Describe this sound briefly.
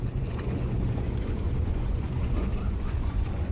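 Wind buffeting the microphone.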